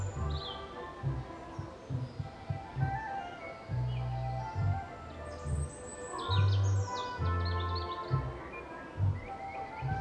I just went outside the yard, nearer to forest